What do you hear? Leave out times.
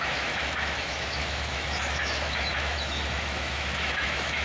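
Passenger train's carriages rolling past on the rails, the wheels clicking in bunches over the rail joints above a steady low hum.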